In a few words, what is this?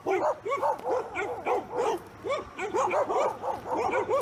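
dog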